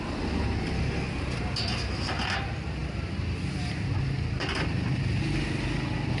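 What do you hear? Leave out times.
Stainless steel steamer pots and lids clanking several times as a momo steamer is handled and its lid lifted.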